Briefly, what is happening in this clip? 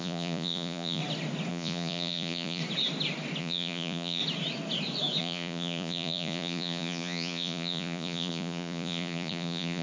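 Birds chirping in a dense, continuous chatter of short, high calls, over a steady low hum of background noise.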